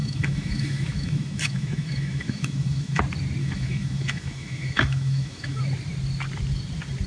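Outdoor ambience with insects chirping faintly in a fast, even pulse over a low steady hum, broken by two sharp clicks about two seconds apart.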